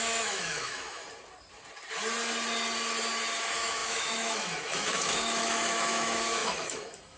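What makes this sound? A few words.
electric motor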